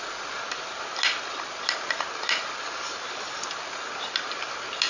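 Jaguar SR500 staple remover's spring-loaded metal hinge and plastic handles clicking as it is worked in the hands: about five short sharp clicks at uneven intervals.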